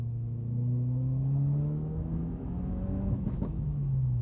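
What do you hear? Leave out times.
2022 Subaru WRX's turbocharged 2.4-litre flat-four with an aftermarket exhaust, heard from inside the cabin while accelerating through the gears.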